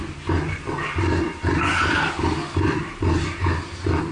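Chow chow panting hard, with low, rough breaths coming about two to three times a second, and a brief rustle about two seconds in.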